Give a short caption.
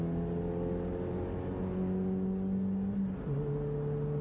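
Toyota Vios race car's four-cylinder engine heard from inside the cabin, pulling hard with its pitch climbing slowly.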